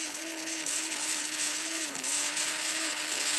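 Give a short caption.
EGO battery-powered string trimmer's electric motor whining as it edges grass, its pitch dipping each time the spinning line bites into the turf.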